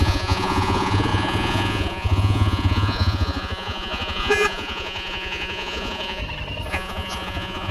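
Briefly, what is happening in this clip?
Motorcycle engine running under load on a rough climb.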